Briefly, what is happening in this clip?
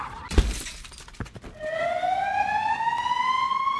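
A brief screech.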